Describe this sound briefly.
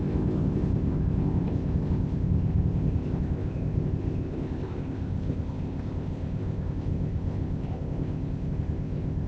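Speed Queen commercial tumble dryers running, a steady low hum from the turning drums.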